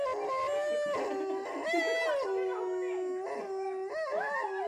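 Howling in long held notes that slide up and down in pitch, the longest a steady low note of about a second in the middle.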